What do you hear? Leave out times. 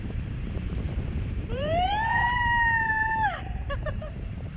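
Wind buffeting the microphone during flight.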